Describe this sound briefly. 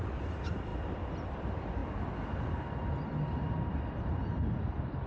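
HCMT electric suburban train moving slowly out of a stabling siding: a steady low rumble with a faint steady electric whine.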